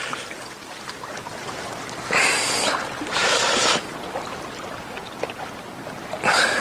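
Gale-force wind and choppy reservoir water lapping at the bank, a steady rushing noise with three brief louder surges: two close together in the middle and one near the end.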